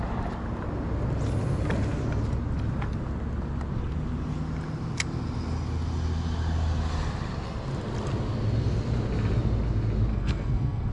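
Low, steady engine rumble with a few light clicks over it.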